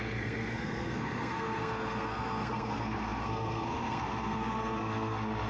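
Tractor engine running steadily at an even speed, a constant hum with no change in pitch.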